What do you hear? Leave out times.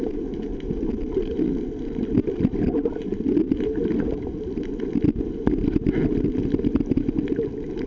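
Muffled, steady rushing and gurgling of water heard through a camera's underwater housing.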